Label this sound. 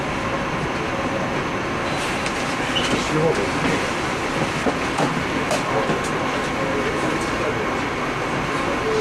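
machinery hum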